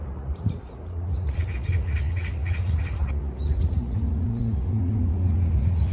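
Small birds chirping outdoors in short repeated calls, busiest in a quick run about one and a half seconds in, over a steady low hum. From about halfway, faint held tones join underneath.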